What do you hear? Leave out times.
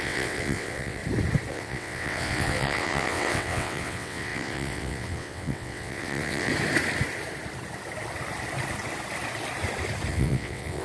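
Gentle waves washing in and breaking over black volcanic shore rocks.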